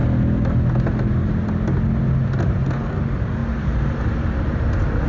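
Steady low mechanical rumble with a few faint light clicks.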